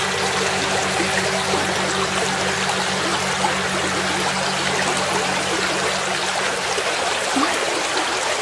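Clear, shallow river running over a stony bed: a steady rush and babble of water. Low, sustained selonding gong tones linger underneath and die away about six and a half seconds in.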